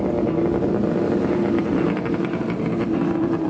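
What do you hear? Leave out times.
Engines of many old motorcycles running together as they ride past in a line, their pitches drifting up and down.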